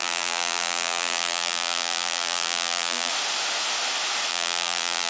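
Waterfall spilling over rock ledges into a pool: a steady rush of falling water.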